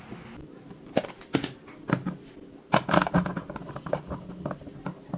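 Pieces of cut green beans dropped by hand into a clear plastic storage container: an uneven patter of light clicks and taps, thickest around the middle.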